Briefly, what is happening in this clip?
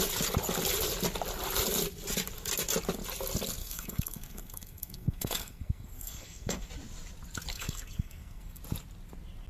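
Hands swishing chopped radish and brinjal through water in a metal pot.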